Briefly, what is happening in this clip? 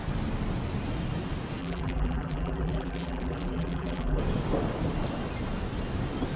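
Steady rain with thunder.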